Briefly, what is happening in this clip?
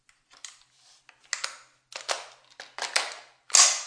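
Ruger 10/22 rifle, unloaded, being reloaded again and again.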